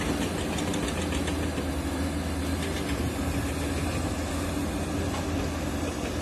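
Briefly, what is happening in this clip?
Komatsu D85ESS crawler bulldozer's diesel engine running steadily, with a few short, sharp clanks.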